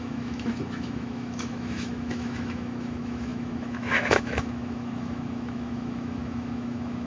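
Rustling and a few light knocks from a person moving about off-camera, the loudest pair about three and a half seconds in, over a steady low hum.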